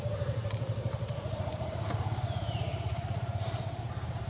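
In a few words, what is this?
engine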